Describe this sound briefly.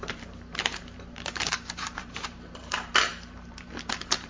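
Glossy plastic food bags of seafood balls and fish balls crinkling and rustling in irregular bursts as they are cut open and handled, over a steady low hum.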